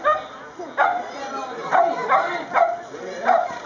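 Border collie barking as it runs an agility course: short, sharp barks, about seven in four seconds, coming every half second to a second.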